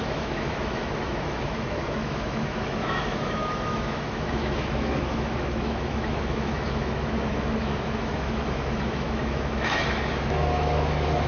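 An engine running steadily with a low hum. About nine and a half seconds in there is a brief sharp squeal, and the engine then runs louder.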